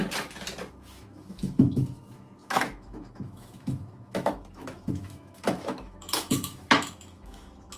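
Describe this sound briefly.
Irregular clatter of toiletry bottles, tubes and small containers being picked up, knocked together and set down in a drawer as a bathroom sink counter is cleared, over a steady low hum.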